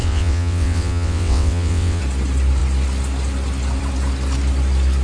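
Steady low hum with an even wash of noise like running water, and a few faint ticks.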